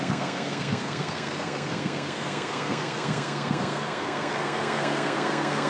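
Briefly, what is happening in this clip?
Road traffic noise: a steady rush of engines and tyres.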